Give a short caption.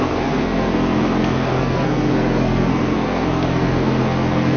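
Steady machine hum with a few fixed low tones, even in level throughout.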